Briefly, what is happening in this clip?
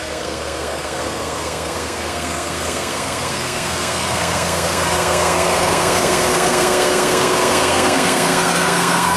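Large coach buses passing on a road.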